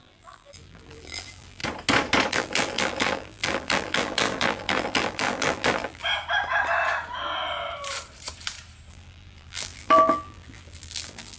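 A knife chopping on a wooden chopping block, about four quick strikes a second for some four seconds, then a rooster crows once. A single loud, ringing knock comes near the end.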